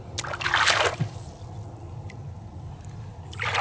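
Splashing in shallow floodwater as hands grope and grab for fish: a longer, louder splash about half a second in and a shorter one near the end.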